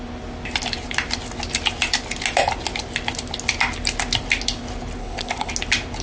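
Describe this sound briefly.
A silicone spatula stirring miso paste into liquid in a plastic measuring cup.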